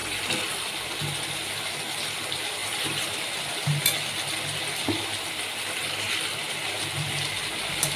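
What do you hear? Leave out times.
Potato gravy simmering in a pan with a steady hiss as sliced button mushrooms are added, with a few sharp clicks and clinks.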